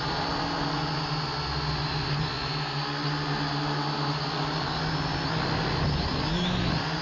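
A small drone's electric motors and propellers buzzing steadily in flight, heard from a camera mounted on the drone itself, with a high whine over a low hum; the pitch wavers near the end.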